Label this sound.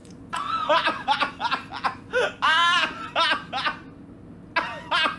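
laughter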